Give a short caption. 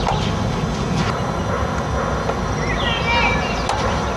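Tennis ball struck by rackets and bouncing on a clay court during a doubles rally.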